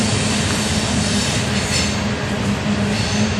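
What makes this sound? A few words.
freight train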